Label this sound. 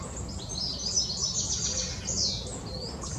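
birds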